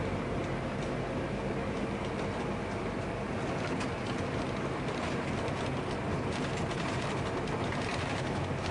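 Car driving over a rough, heavily patched asphalt road, heard from inside the cabin: a steady engine and tyre rumble with rattles and knocks as the wheels run over the patches and potholes, busier in the second half.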